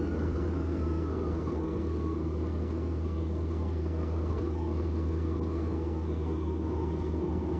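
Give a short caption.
Ski-Doo snowmobile engine running steadily under throttle.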